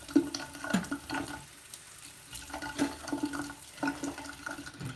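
Bathroom sink tap running, with splashes as water hits the basin. The flow is shut off near the end.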